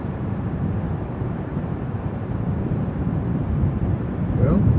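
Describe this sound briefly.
Steady, loud wind rumble buffeting the camera's microphone on an open beach, with no distinct events.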